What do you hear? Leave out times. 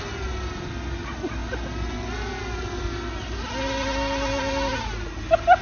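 Small quadcopter drone hovering close by.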